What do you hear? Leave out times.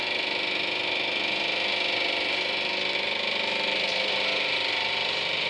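Cutaway model of a John Deere 5310 tractor's engine and drivetrain in motion.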